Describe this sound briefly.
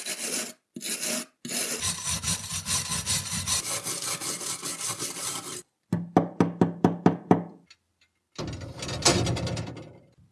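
A stiff bristle brush scrubbing rust off a cast-iron coin bank plate in quick back-and-forth strokes, in several separate bursts with gaps between.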